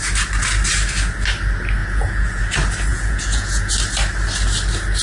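A sheet of paper being folded in half and its crease pressed flat with the fingers: soft rustling with a few short, crisp crackles.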